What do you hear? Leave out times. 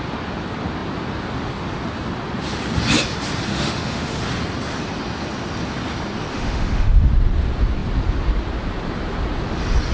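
Wind blowing over the microphone as a steady rush.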